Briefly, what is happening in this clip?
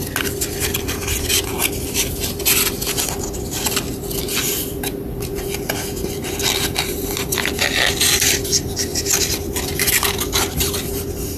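Thin, stiff Kent card handled and slotted together by hand.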